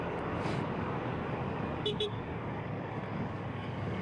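Steady riding noise of a Honda Grazia 125 cc scooter on the road, with two quick horn toots about two seconds in.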